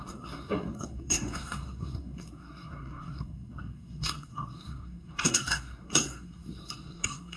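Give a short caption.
A metal fork clinking and scraping against a ceramic dinner plate while a person chews food between bites, in scattered short clicks, a few of them sharper.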